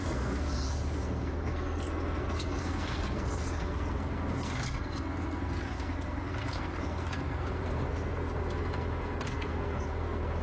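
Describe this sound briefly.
Dragline excavator's engine running steadily under load, heard from inside its rattling cab as the machine swings and works its bucket.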